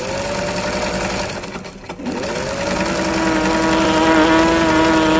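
Electric sewing machine running: its motor hum rises in pitch as it speeds up and settles. It slows off briefly a little past one and a half seconds in, then speeds up again and holds a steady pitch.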